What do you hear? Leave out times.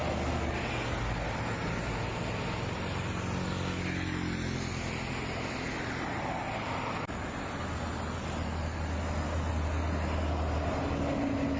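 Diesel buses and other highway traffic passing close by, engine hum and tyre noise swelling and fading as each vehicle goes past. One engine note falls in pitch as it passes.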